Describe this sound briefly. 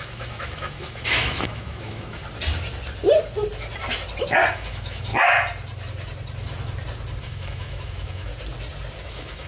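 Belgian Malinois puppies, about 80 days old, in a pen: a few short, scattered barks and yips.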